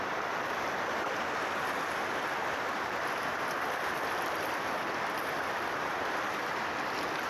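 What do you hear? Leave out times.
Steady rush of river water flowing past a rocky bank.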